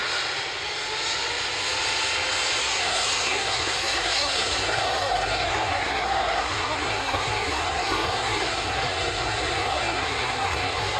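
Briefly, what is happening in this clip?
Boeing 777 jet airliner on its takeoff roll.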